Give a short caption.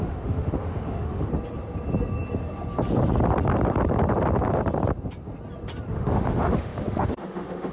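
Ride-on miniature steam locomotive and train running along the track.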